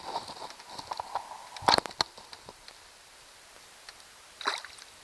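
Handling noises: clicks, crackles and knocks from a plastic bag and gear on a small plastic boat, loudest in a short cluster about two seconds in. Near the end a brief splash of water as a white perch is let go over the side.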